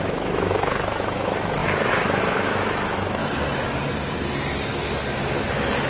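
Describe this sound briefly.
Coastguard search-and-rescue helicopter hovering low and touching down, its rotors and turbine engines running steadily throughout with a low pulsing rotor beat.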